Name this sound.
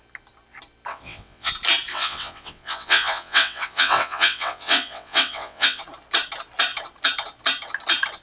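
ratchet wrench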